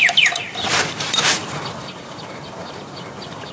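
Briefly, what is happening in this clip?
A bird chirps in two runs of quick, downward-sliding notes, while a socket ratchet wrench clicks as it loosens the 12 mm oil-level check bolt on a scooter's final drive housing.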